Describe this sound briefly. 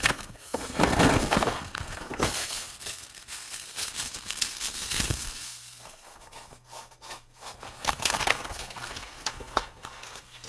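Cardboard and plastic packaging being handled: crinkling plastic bags, rustling and tearing cardboard, with irregular clicks and knocks as boxes and parts are set down on a wooden table.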